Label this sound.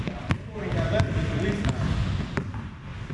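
basketball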